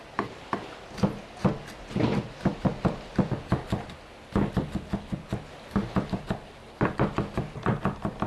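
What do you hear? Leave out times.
Cleaver chopping garlic on a thick round wooden chopping block: quick runs of sharp knocks with short pauses between them.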